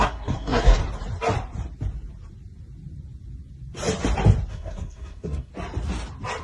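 A Rottweiler barking in a quick run of short barks, pausing for about two seconds, then barking again in another run.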